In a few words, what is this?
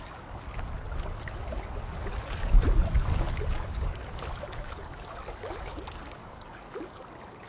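water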